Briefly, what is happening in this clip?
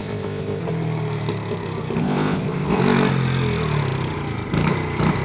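Honda Monkey minibike's single-cylinder four-stroke engine and exhaust, being blipped over and over so the revs rise and fall repeatedly.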